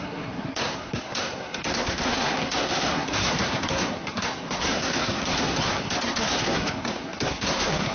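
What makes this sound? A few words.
firecrackers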